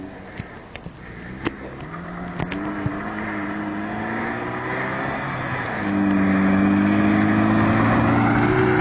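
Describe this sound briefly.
Volvo 740 accelerating hard up a gravel road toward the microphone.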